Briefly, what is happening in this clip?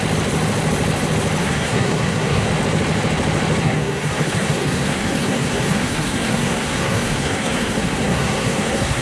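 Sawmill bandsaw running and ripping lengthwise through a gmelina (white teak) log as the carriage feeds it, a loud, steady saw noise over a machine drone.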